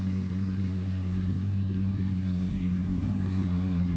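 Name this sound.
motorcycle engine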